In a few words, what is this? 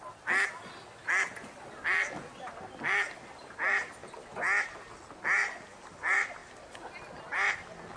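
duck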